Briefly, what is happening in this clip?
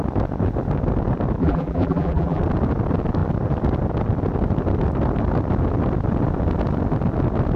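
Steady wind rumble on the microphone of a DJI Action 2 camera mounted on the hood of a moving car, mixed with road and tyre noise.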